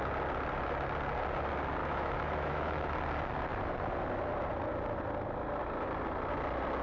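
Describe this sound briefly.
Suzuki DR-Z400 dual-sport motorcycle's single-cylinder engine running while riding along, mixed with loud wind rumble on the microphone.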